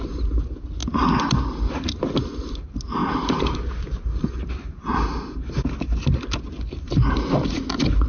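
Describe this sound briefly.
Hands handling car wiring and its plastic loom tubing.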